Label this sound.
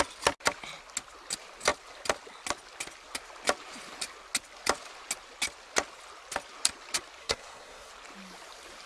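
water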